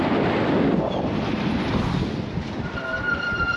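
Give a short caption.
Strong gusting wind buffeting the microphone, with blowing dust and the heavy rumble of a fuel tanker truck passing close by on the highway.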